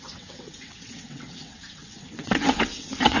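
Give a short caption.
Water running from a tap with splashing, mixed with scattered clicks and knocks.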